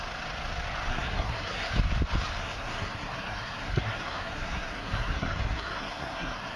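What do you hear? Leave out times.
Twin 12V electric air compressors running steadily with a constant hum, inflating the air beams of a Karsten 350 inflatable tent. Gusts of wind rumble on the microphone through the first two-thirds.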